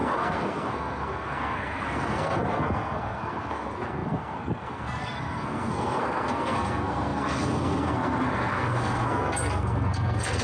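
A motor vehicle engine running among road traffic noise. A low engine rumble builds in the second half and is loudest near the end, with a few sharp clicks.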